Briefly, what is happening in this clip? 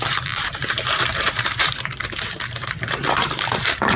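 Foil blind-bag toy packets being crumpled and torn open by hand: irregular crinkling and ripping.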